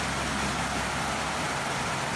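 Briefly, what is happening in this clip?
Heavy tropical downpour: a dense, steady hiss of pounding rain.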